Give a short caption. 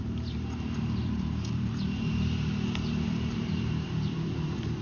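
Domestic ducklings peeping in short runs of quick high notes, with many small clicks from pecking and dabbling, over a low steady hum.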